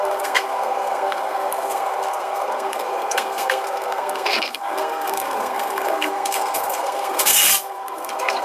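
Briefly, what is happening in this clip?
Steady mechanical hum with scattered clicks and ticks of hand tools on metal as the gearbox bolts are refitted.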